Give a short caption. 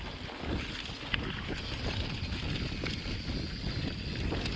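Mountain bike riding downhill on a dirt singletrack covered in dry fallen leaves: wind buffets the camera microphone while the tyres roll over leaves and dirt, with scattered clicks and rattles from the bike over bumps.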